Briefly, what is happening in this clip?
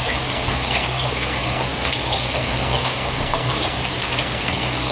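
Steady heavy rain falling on a garden and patio, with water streaming off the roof edge.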